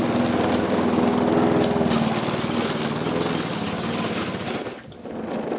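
Old walk-behind petrol lawn mower running as it is pushed through pea and bean haulms, then dying away about five seconds in. The mower is stalling, which the owner puts down to a spark plug that needs changing.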